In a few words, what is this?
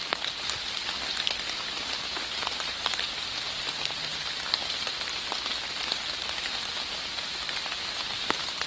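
rain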